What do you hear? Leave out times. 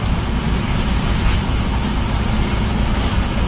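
Scania OmniCity bus heard from inside the passenger cabin while driving: a steady low engine and road rumble, with a few light rattles and knocks from the body.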